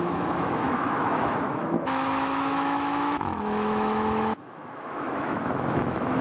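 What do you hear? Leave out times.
Audi RS 3 Sedan's 2.5 TFSI turbocharged five-cylinder engine accelerating hard along the track, its note climbing in pitch and dropping at each upshift, several gear changes in all.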